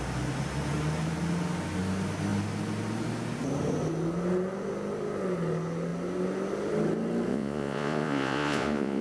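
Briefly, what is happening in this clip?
Stage 2-tuned Audi RS6's twin-turbo V8 revving through its aftermarket exhaust, climbing and falling in several long sweeps. As the revs drop it fires off loud pops and bangs.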